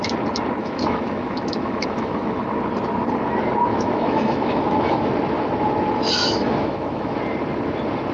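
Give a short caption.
Steady road and wind noise inside a moving car driving with a window open.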